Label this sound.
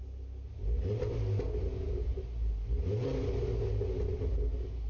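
car exhaust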